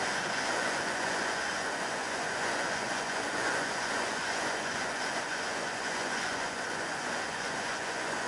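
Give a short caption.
Steady rush of wind over the microphone with road and engine noise from a 2003 Yamaha YZF600R Thundercat sportbike cruising at motorway speed.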